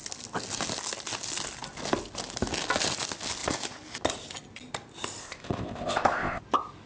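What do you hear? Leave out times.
Plastic courier mailer bag rustling and crinkling as a cardboard box is worked out of it. After a short break, a box cutter scrapes and slices through shrink wrap on a phone box, with crackling plastic and handling of the cardboard.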